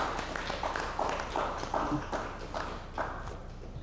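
Applause from a small audience, individual hand claps distinct and irregular, dying down near the end.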